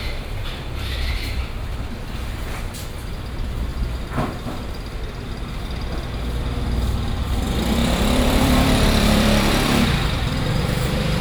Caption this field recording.
Bird sound, Traffic sound, Small market, Under the bridge